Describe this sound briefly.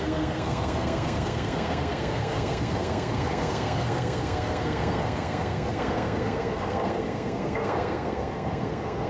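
JR 227 series electric multiple unit, two coupled sets, pulling away and running past at close range.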